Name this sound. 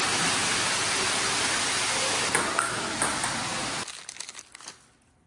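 noise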